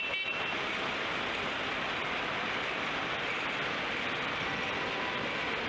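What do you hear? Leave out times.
Armoured personnel carriers driving off in a column, their engines and wheels making a steady running noise.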